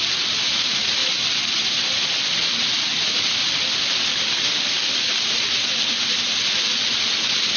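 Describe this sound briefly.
Floor fountain: many water jets shooting up from nozzles in the pavement and splashing back down, a steady even rush of falling water.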